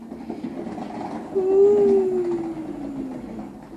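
Plastic wheels of a child's ride-on toy rolling across a small-tiled floor with a steady clattering rattle over the grout joints. About halfway through, a voice calls out one long, falling "wheee" over it.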